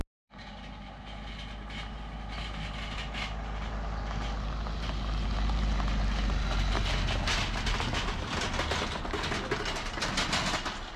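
Vehicle engine running steadily, with many clicks and knocks setting in about halfway through and growing denser.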